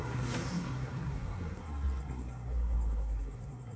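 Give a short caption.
Ford Bronco's turbocharged engine fitted with an Injen cold air intake, heard from inside the cabin, its note rising and falling through a few throttle swells.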